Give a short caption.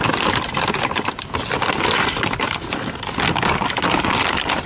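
Crinkly plastic snack bag of Bingo Mad Angles being handled and shaken, with the crisps spilling out onto a ceramic plate.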